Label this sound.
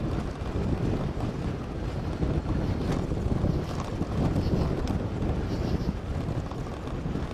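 wind noise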